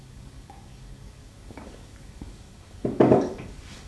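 A ceramic tea mug set down on a wooden windowsill with a short clunk about three seconds in, after a quiet stretch with a few faint small clicks.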